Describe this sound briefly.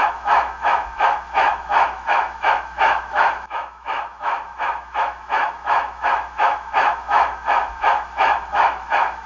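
Steam locomotive exhaust sound of a 2-8-8-4 EM-1, chuffing at a quick, even beat.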